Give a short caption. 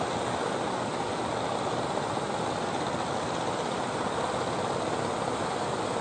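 Steady wash of surf breaking on the shore, with a continuous engine drone underneath from the small petrol engines of outrigger fishing boats coming in through the waves.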